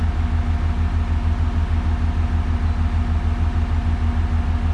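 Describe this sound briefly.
A steady, loud low engine hum with a fast, even throb, running unchanged throughout, like an engine idling close by.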